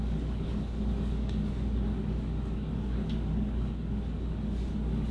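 Paper towel rubbing along a katana blade as oil is wiped off, faint over a steady low hum, with two light clicks.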